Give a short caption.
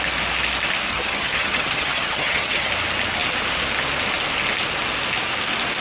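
Steady heavy rain falling on a street, with close individual drop hits throughout.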